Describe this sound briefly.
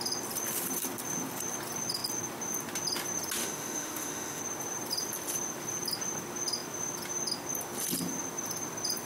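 Crickets chirping.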